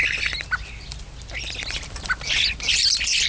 Luttons, UK - starlings on bird feeders ...
starlings on bird feeders ... open lavalier mic clipped to bush ... recorded in mono ... calls from collared dove ... blackbird ... dunnock ... greenfinch ... some background noise ...